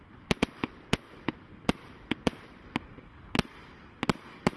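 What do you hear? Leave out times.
Mars Pyrotechnics 'The Godfather Part 3' firework barrage cake firing.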